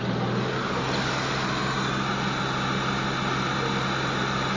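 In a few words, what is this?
robot vacuum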